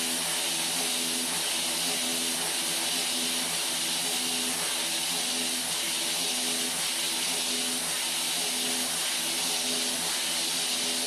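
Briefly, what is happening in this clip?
Haas CNC mill cutting 1018 steel with a 3/8-inch carbide end mill at over 11,000 rpm and high feed: a loud, steady machining whine of several tones over a continuous hiss.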